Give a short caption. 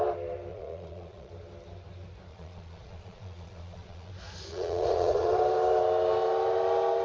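D51 steam locomotive's whistle.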